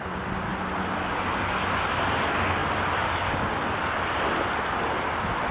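Four-engined Boeing 747-400 airliner on final approach with gear down, its jet engines making a steady roar that grows slightly louder as it nears, with a low steady hum underneath.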